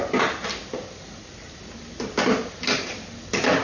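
A few soft, separate clicks and knocks of markers being picked up, handled and set down while drawing, with quiet between them.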